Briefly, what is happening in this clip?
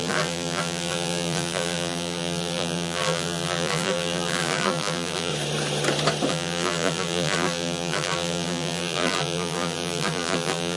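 JCB 3DX backhoe loader's diesel engine running steadily while the backhoe arm digs in mud, with irregular sharp knocks and clanks of the bucket and arm.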